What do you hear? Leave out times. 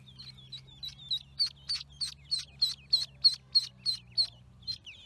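Newly hatched ducklings peeping.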